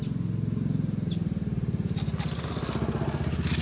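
A small engine runs steadily at idle, a rapid, even putter, with a few light crackles in the later part.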